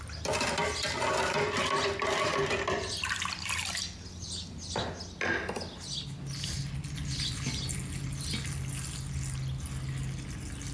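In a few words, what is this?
stirring and pouring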